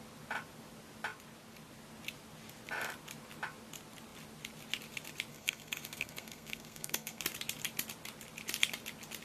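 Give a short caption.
Lock picks working a euro profile pin-tumbler cylinder: a tension wrench and hook pick scraping and clicking against the pins. A few separate clicks come first.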